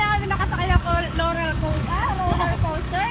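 Motorcycle tricycle engine running steadily, overlaid by a high-pitched voice calling out in short bursts.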